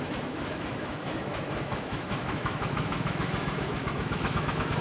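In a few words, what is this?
cast net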